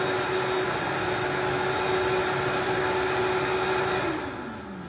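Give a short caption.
A few knocks as the Vitamix blender jar and lid are handled.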